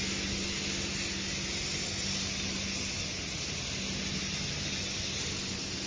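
Grass trimmer engine running at a steady speed, a constant-pitched drone over a steady hiss.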